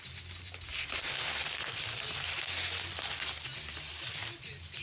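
Paper rustling and crinkling as a wrapped gift is handled and opened, with several sharp crackles.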